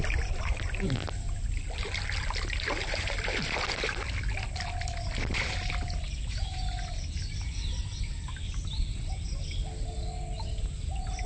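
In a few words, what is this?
water splashing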